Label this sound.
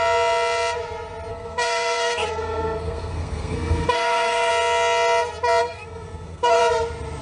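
train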